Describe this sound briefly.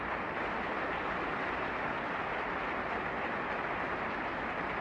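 Audience applauding.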